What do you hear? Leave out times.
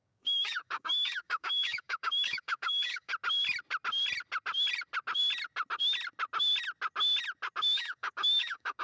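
Grey francolin calling.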